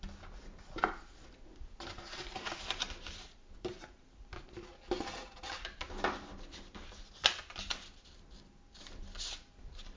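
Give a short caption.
Card stock being handled and folded by hand on a cutting mat: faint, irregular paper rustling and sliding with scattered light taps.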